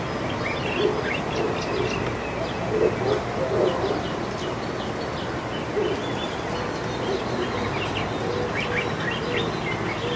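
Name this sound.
ambience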